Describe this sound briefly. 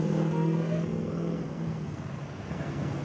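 A motor vehicle's engine running nearby with a low, steady hum.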